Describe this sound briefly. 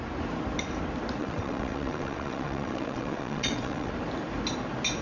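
Metal spoon clinking and scraping on a glass plate: a few sharp, separate clicks.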